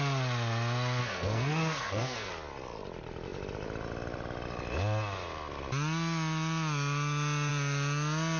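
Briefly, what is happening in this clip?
Stihl two-stroke chainsaw cutting through poplar limbs, held at full throttle for long stretches and dropping off toward idle and revving back up several times between cuts.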